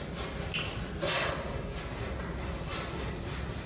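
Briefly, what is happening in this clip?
A paintbrush stroking water-based enamel onto the sheet-metal edge of a washing-machine cabinet: a quick series of faint swishing strokes.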